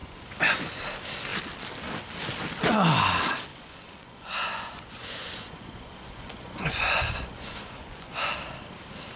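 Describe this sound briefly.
A man's heavy breaths and sighs.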